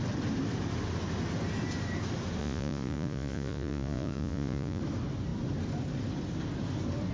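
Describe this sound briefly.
Train of a small family roller coaster running on its steel track, heard from aboard: a steady low rumble of the wheels.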